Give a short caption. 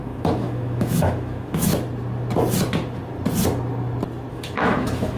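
Kitchen knife slicing raw potatoes thin on a plastic cutting board: about ten quick cuts, each ending in a knock of the blade on the board.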